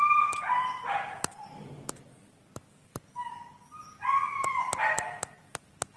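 A dog giving high, drawn-out yelps in short runs: at the start, again in the middle and once more at the very end. Sharp clicks are scattered between the runs.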